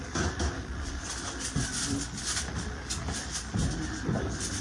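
A few light knocks and clatter at an open kitchen oven as the dish inside is checked: two quick knocks about half a second in, then two more near the four-second mark.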